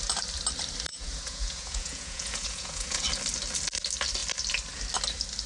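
Chopped garlic sizzling in hot oil in a cast-iron kazan, with a metal spoon scraping and clicking against the pot as it is stirred.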